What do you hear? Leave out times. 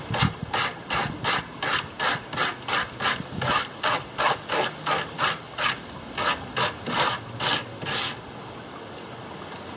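Brush strokes spreading two-part epoxy over a plywood lid: scattered soft knocks and handling noise.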